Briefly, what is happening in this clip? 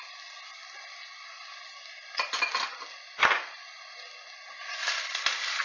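Chopped onion sizzling in hot oil in a stainless steel pan.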